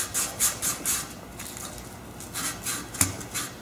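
Emery paper stuck to a valve rasping against the exhaust valve seat of a Briggs flathead small engine as the valve is twisted back and forth by hand to clean the seat. The short scrapes come about three a second, with a pause about halfway through.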